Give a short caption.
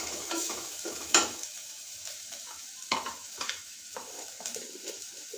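Onion-tomato masala frying in oil in an open aluminium pressure cooker, sizzling steadily, while a spatula stirs it and scrapes and knocks against the pot at irregular intervals.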